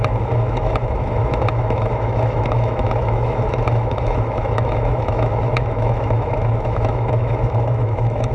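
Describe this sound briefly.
Steady riding noise of a bicycle on a paved path, heard through a handlebar-mounted camera: a constant low wind-and-road rumble with scattered small clicks and rattles.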